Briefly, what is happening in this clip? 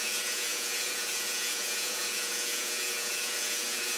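Iroster600 coffee roaster running during a roast, a steady rushing noise with a constant hum.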